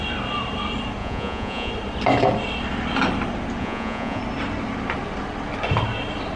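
Light knocks and clinks of kitchen utensils around a stainless steel mesh sieve over a plastic bowl as blended carrot pulp is strained. Two sharp knocks about two seconds in are the loudest, with a few smaller clinks after, one of them a metal spoon on the sieve near the end.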